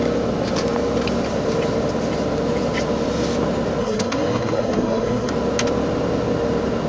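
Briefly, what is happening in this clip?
Car engine idling, heard from inside the cabin as a steady hum, with a few faint clicks.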